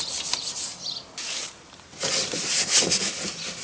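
A small detailing brush scrubbing inside a car wheel around the brake caliper and rotor hub: faint, quick rubbing strokes that come thicker from about halfway through.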